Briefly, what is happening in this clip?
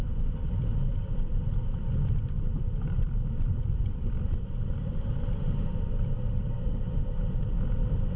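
2019 Jeep Wrangler JL driving, a steady low rumble of engine and tyres with no change in pace.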